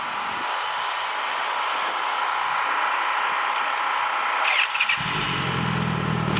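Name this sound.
motorcycle engine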